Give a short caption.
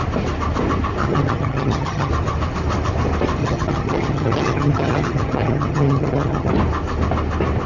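Passenger coach of a heritage train running along the track: a steady rumble of wheels on rails, with a few sharper clicks and knocks, heard from the coach's window.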